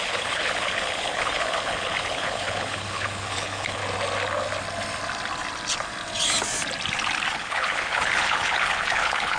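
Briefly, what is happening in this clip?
Water churning steadily from a 19-inch model tug's propeller wash through its Kitchen rudder, under a faint motor whine that wavers slightly in pitch.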